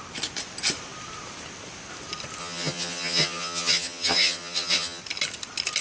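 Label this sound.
stick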